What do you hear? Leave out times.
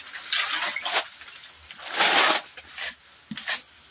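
Wet clay being rubbed and smoothed by hand over the top of a mud cookstove: four or five soft scraping strokes, with quiet gaps between them.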